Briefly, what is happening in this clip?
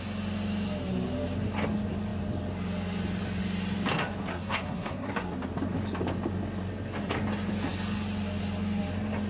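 Hitachi 60 excavator's diesel engine running steadily under working load, with a high hiss coming and going as the boom and bucket move, and scattered clanks as the bucket digs and dumps wet drain mud.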